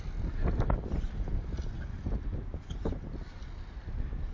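Strong wind buffeting the microphone, a gusty low rumble, with a few brief knocks.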